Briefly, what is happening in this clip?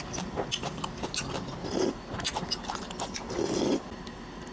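Close-miked eating of noodle soup.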